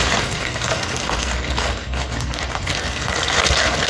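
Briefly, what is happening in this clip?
Plastic poly mailer bag crinkling and rustling in irregular bursts as hands grip and pull at it to open it.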